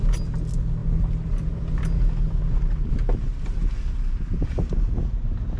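Pickup truck cab interior while driving slowly over a rough dirt track: low engine and road rumble, with knocks and rattles from the cab and load over the bumps. A steady engine hum runs for about the first half, then gives way to rumble and scattered knocks.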